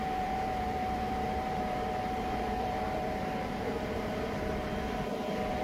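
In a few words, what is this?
screw compressor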